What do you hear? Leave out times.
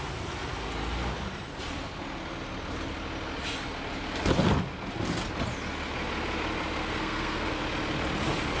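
Autocar Xpeditor garbage truck's engine running steadily while its hydraulic side arm works the carts, with several loud bangs as carts are handled and dumped.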